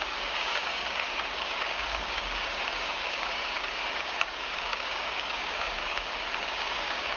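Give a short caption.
Steady rain falling on a car windshield, an even hiss of drops on the glass with scattered single drop ticks.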